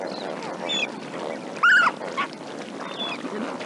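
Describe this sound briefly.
Lesser flamingo flock calling: a steady chatter of many quieter calls.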